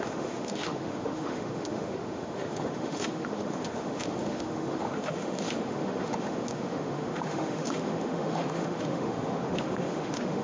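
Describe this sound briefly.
A kayak being paddled slowly over calm water: a steady wash of water along the hull, with scattered small ticks and splashes throughout.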